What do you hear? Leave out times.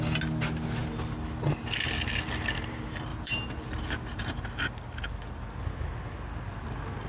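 Steel parts clinking and clanking as they are handled and set down on concrete.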